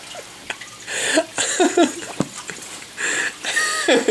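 A man laughing hard in two bouts of breathy, wheezing bursts.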